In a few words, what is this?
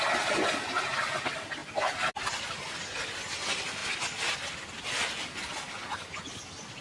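water splashing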